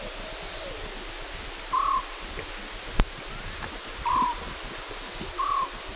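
A small night animal's short call, repeated three times at uneven gaps of a second or two, over a steady hiss. A single sharp click comes just past the middle.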